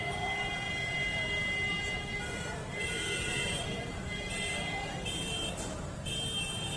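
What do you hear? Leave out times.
Vehicle horns honking in short and longer blasts through the din of a street crowd.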